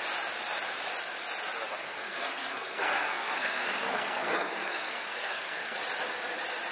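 Busy street-market ambience: a dense crowd murmur and street noise, with a high-pitched whine that comes and goes every half second or so. It fades out in the last second.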